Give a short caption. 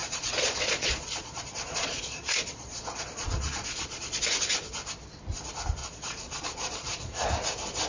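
A bristle brush is rubbed and swept over a gilded clock face, brushing off loose gold leaf flakes in irregular scratchy strokes.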